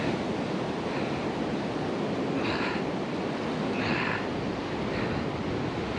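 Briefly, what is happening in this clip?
Ocean surf breaking and washing up the beach in a steady rush, with wind buffeting the microphone.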